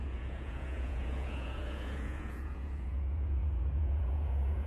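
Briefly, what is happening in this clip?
Road traffic on a multi-lane city road, cars driving past over a steady low rumble.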